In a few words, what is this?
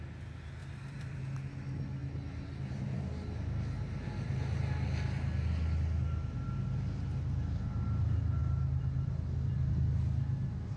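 vehicle engine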